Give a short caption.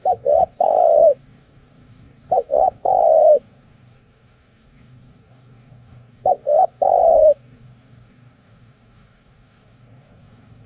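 Spotted dove cooing.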